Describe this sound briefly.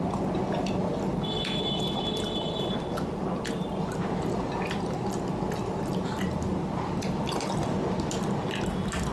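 Close-up chewing and wet mouth sounds of someone eating rice and fish, with scattered small clicks and smacks over a steady low background hum.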